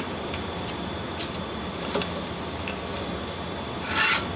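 A 00 gauge 0-6-0 model locomotive's small electric motor humming on the test track without driving the loco along, with a few faint ticks and a short scraping rub about four seconds in. The owner puts the binding down to the con rods being set at the same height when they should not be.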